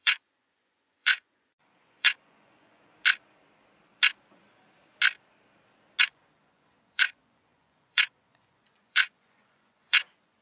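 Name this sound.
clock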